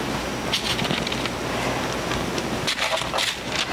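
Soft crinkles and taps of canned artichoke pieces being set onto pita pizzas on a parchment-lined sheet pan: a few about a second in and a cluster near the end. They sit over a steady rushing background noise.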